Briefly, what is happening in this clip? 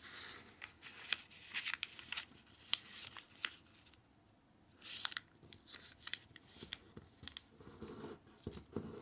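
A sheet of origami paper being folded and creased by hand: soft rustling with many small sharp crackles as fingers press and run along the folds.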